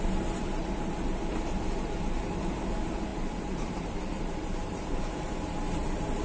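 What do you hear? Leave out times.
Mitsubishi-engined coach bus under way, heard from inside the cabin: a steady mix of engine running and road and body rumble.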